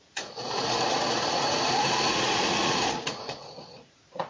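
Pfaff 138 industrial zigzag sewing machine stitching for about three seconds, its motor tone rising as it speeds up and falling back as it slows to a stop. A sharp click comes just before it starts, and a few short clicks follow once it stops.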